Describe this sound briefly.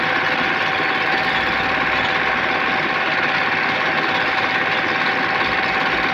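Home-movie film projector running: a steady mechanical whirr with the rapid clatter of the film transport and a constant hum.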